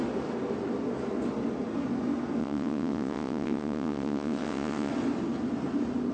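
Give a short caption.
Forced-air propane burner of a home-built furnace.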